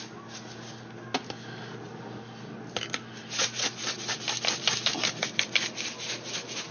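A bottle of Johnny's seasoning salt shaken over a beef roast, the granules rattling out in quick shakes, several a second, starting about two and a half seconds in. A few single clicks come before the shaking.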